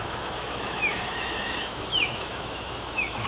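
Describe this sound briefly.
Birds in a frigatebird breeding colony calling: scattered chattering calls.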